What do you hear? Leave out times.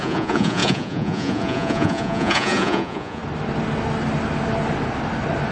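Heavy machine running steadily, its engine and hydraulics humming.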